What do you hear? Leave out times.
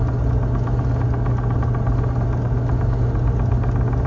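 Magpie Daedalus spinning wheel running at a steady speed: its drive and whirling flyer give an even mechanical hum.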